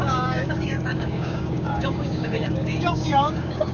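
Tour coach engine and road noise heard from inside the moving coach, a steady low drone, with faint voices of passengers over it.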